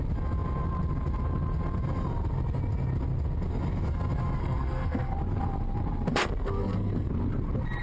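Steady road and engine noise inside a car at highway speed, with one sharp bang of an impact about six seconds in.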